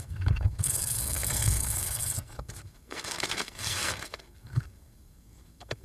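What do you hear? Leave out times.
Handling clicks, taps and short scrapes as a sharpening stone is swapped in the metal stone holder on the guide rod of a Sy Tools S09 guided knife sharpener, changing to an 800-grit diamond stone.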